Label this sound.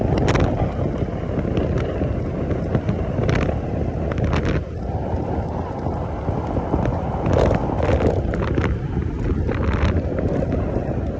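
wind noise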